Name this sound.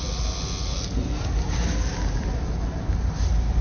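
tattoo machine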